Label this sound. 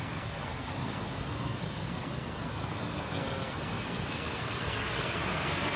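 vehicle engine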